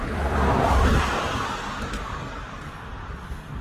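A car passing by, its tyre and engine noise swelling to its loudest about a second in and then fading away.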